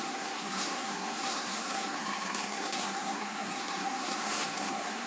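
Steady background hiss with a faint hum, even in level throughout, with a few faint rustles of the laptop's plastic sleeve being handled.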